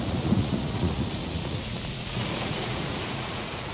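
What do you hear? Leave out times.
Thunder with rain.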